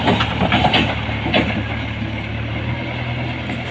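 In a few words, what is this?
backhoe loader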